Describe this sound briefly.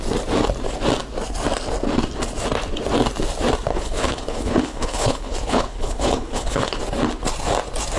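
Shaved ice being bitten and chewed: a continuous run of close, dense crunches.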